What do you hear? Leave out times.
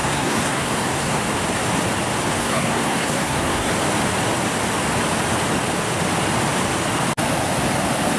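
Steady rushing and splashing of a small stream pouring over rocks in little waterfalls.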